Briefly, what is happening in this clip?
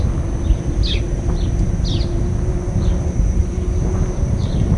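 Wind buffeting the microphone over the rumble of a Kingsong KS14 electric unicycle's tyre rolling over paving. Scattered short, high chirps of small birds sound throughout.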